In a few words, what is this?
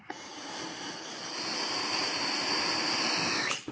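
air hiss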